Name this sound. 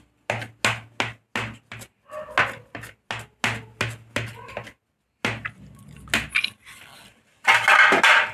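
knife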